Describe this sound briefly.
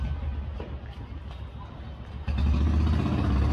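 Royal Enfield Classic 350 single-cylinder engine through an adjustable stainless aftermarket silencer set to its loud 'Mini Punjab' setting: thumping at idle.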